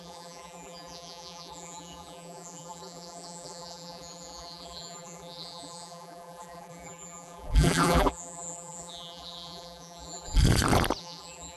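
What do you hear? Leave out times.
Small hand-work noises on a workbench: a few short bursts of noise.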